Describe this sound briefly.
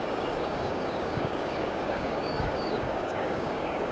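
Steady rush of river water, with many short, quick chirps of small birds over it.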